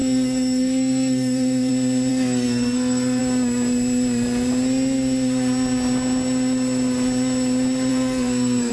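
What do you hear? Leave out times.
Multirotor drone's electric motors and propellers humming, heard from the camera on board.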